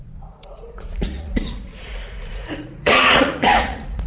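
A person coughing twice in quick succession, loud and sudden, about three seconds in.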